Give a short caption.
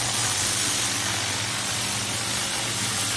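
2000 W handheld fiber laser cleaning head ablating rust off a steel cylinder.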